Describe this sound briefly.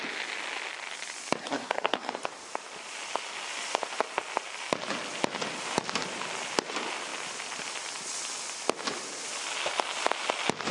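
Fireworks display going off continuously: a dense run of sharp pops and bangs over a steady crackling hiss, swelling and easing a few times.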